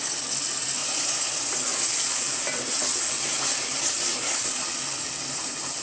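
Chopped tomatoes and green chillies frying in hot oil with onions in an aluminium pot: a steady, loud sizzle. A wooden spoon stirs and scrapes through it.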